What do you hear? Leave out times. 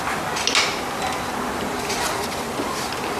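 Hand tools clinking against the engine mount and its bracket under the hood: four short, sharp clinks.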